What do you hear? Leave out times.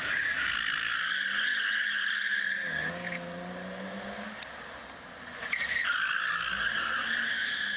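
Car tyres squealing through a series of skids and spins, the pitch wavering in long screeches.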